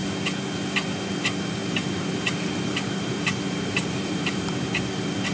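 A clock ticking faintly and evenly, about two ticks a second, over a low steady hum.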